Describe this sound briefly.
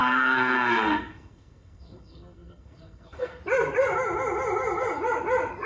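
A cow mooing.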